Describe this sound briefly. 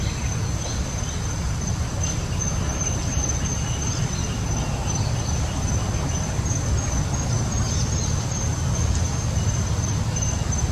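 A steady high-pitched insect drone over a low rumble.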